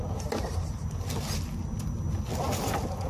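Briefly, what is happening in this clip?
Small electric RC rock crawler (Axial SCX10 II with a brushed 35-turn motor) crawling slowly over rocks: a low motor and gear whir with frequent clicks and knocks of tyres and chassis on stone.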